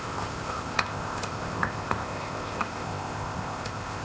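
A few faint, scattered light clicks of small engine parts being handled and worked loose at a dirt bike's cylinder head. A low steady hum runs underneath.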